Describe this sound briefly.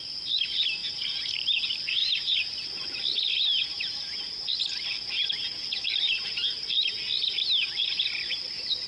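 Birds chirping in quick, short, repeated high calls, several overlapping, over a continuous steady high-pitched whine.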